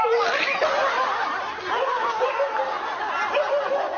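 Several people laughing and snickering together, with many overlapping voices.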